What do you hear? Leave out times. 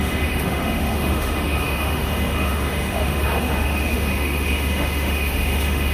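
The electric motor of a key-cutting bench machine runs with a steady whir over a low hum.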